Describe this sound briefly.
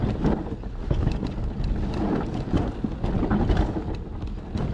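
Mountain bike riding fast down a rough dirt trail: tyres crunching over dirt and stones, with frequent knocks and rattles from the bike over bumps and wind rumbling on the microphone.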